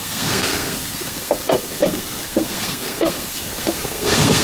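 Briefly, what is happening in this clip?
Screwdriver driving a small screw into the metal front plate of a manual transfer switch: a few faint scrapes and sharp clicks.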